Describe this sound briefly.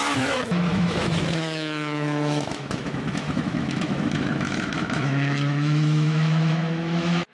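Rally cars at full speed passing on a tarmac stage, the first a Ford Focus WRC with its turbocharged four-cylinder engine. The engines rev hard and drop in pitch at each gear change, with tyres squealing through the corner.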